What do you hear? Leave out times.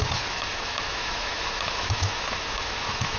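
Typing on a computer keyboard.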